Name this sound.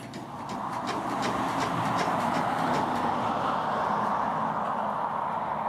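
road traffic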